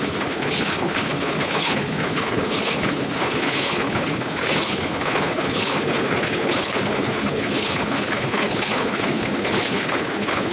Rain falls on the sunroof while a clock ticks and a dog sleeps.
Kensington, CA, USA